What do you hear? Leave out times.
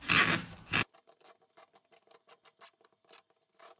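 A small hand tool scratching, scraping and clicking against the opened frame and battery of a Xiaomi Redmi Go smartphone.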